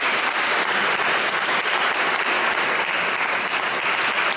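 A congregation applauding: many people clapping steadily.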